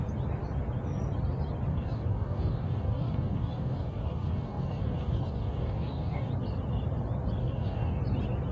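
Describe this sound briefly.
Small birds chirping over a steady low background rumble.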